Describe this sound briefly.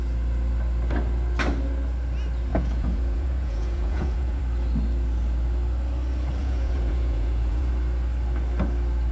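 Hitachi Zaxis hydraulic excavator's diesel engine running steadily under load while it digs and dumps mud, with scattered metallic knocks and clanks from the bucket and steel tracks.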